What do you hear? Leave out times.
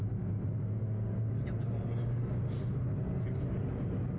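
Citroën Saxo's petrol engine heard from inside the cabin, running hard at high revs under acceleration, its note slowly rising as the car gathers speed.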